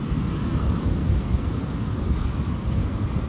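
Wind on the microphone: a steady, uneven low rumble.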